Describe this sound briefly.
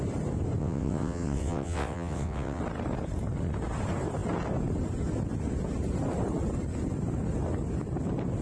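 Wind buffeting the microphone over the low, steady rumble of a vehicle travelling along a road.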